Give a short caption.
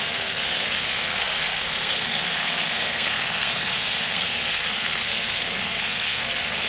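UH-60 Black Hawk military helicopter idling on the ground with its rotors turning: a loud, steady turbine and rotor noise with a strong hiss, unchanging throughout.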